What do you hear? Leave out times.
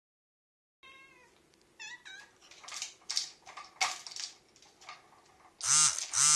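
Domestic cat meowing several times while it bats at the spinning plastic tubes of a treat-dispensing puzzle feeder, with rattling clicks from the toy.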